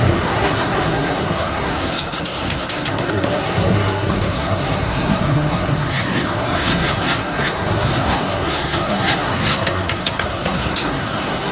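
Scattered light clicks and taps from a power tool and a steel screw-bolt being handled at the top of a wooden post, over a steady background hum.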